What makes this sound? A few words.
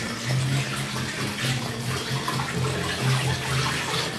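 simmering sauce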